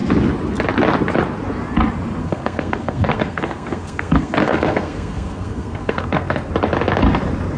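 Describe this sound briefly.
Aerial fireworks going off: a rapid, irregular run of bangs and crackling pops from shells bursting.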